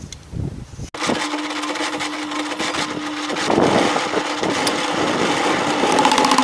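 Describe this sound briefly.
Building-work knocks and taps, among them a mallet setting concrete blocks.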